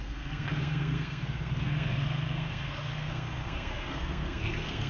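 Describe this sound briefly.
City street traffic.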